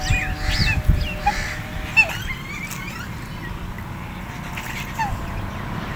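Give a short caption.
Domestic fowl calling: scattered short, high chirping calls throughout.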